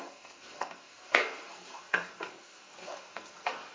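Footsteps climbing stone stairs: a series of sharp shoe steps, roughly two a second and unevenly spaced.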